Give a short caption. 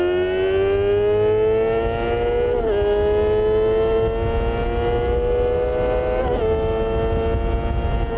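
2004 Honda CBR600RR's inline-four engine breathing through a catless LeoVince slip-on muffler, heard from the rider's seat on the move. It holds steady revs.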